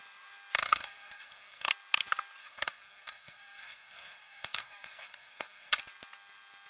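Scattered light clicks and taps of art markers being handled on a desk: picked up, uncapped and capped, and set down. The loudest click comes about five and a half seconds in.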